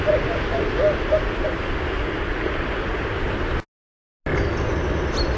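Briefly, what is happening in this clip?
Outdoor field ambience: a steady low rumbling background with a few faint short chirps, including a quick run of four.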